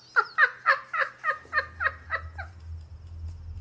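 A man laughing hard in a fast run of short 'ha-ha' bursts, about nine in two and a half seconds, trailing off. A low steady hum comes in about halfway through.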